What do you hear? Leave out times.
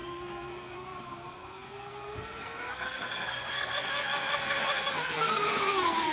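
Electric RC speedboat on a 6S battery running flat out, a high motor whine that rises and falls in pitch as the boat speeds up, turns and passes.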